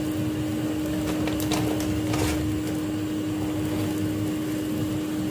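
Steady low hiss with a constant hum. About one to two seconds in come a few soft scrapes of a table knife spreading butter on a slice of bread.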